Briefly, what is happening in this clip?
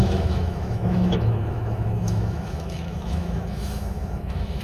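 Lorry's diesel engine running under the cab as the truck manoeuvres slowly, its note rising and falling with the throttle.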